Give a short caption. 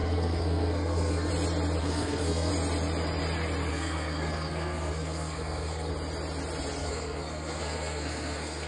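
Table saw switched on suddenly and running steadily with a constant low hum and hiss while a wooden board is fed through the blade.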